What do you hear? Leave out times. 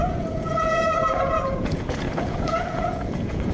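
Mountain bike disc brakes squealing in short, repeated bursts at one fixed high pitch as the brakes are dragged on a descent, over the steady rumble of knobby tyres on a dirt trail and wind on the microphone.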